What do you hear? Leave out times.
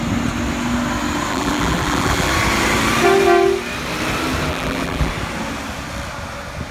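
Diesel engines of Mack automated side-loading garbage trucks: one truck running and pulling away while another drives up and idles.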